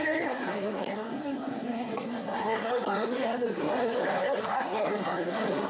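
Chatter from a room full of people talking at once, with no single voice clear.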